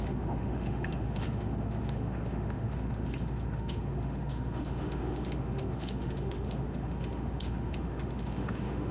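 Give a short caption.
Pomeranian puppy chewing a small handmade treat: faint, irregular little clicks and smacks of its teeth and mouth.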